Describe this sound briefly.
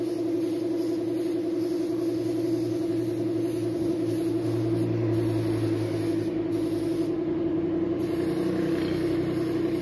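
Gravity-feed spray gun hissing as it sprays paint, the hiss stopping briefly a few times, over the steady hum of the air compressor feeding it.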